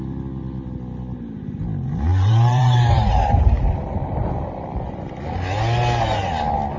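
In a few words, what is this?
ice auger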